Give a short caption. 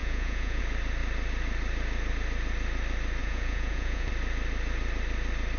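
Alfa Romeo Giulietta 1.6 JTDM turbodiesel idling through a tuned exhaust (55 mm pipe, twin 71 mm silencers, DPF removed), heard right at the tailpipe as a steady low rumble.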